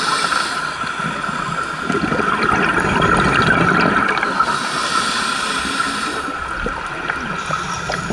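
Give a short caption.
A scuba diver's regulator breathing heard underwater.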